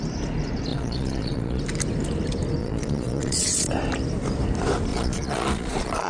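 Scraping and rustling handling noise, with one short loud hiss about three and a half seconds in, over a steady low rumble.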